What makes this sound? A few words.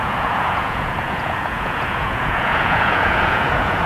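jet airliner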